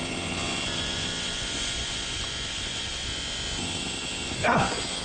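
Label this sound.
tattoo machine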